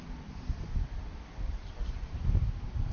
surprisingly clean and quiet recycling center ..... beer bottles return worth $14.17
19 July, 13:15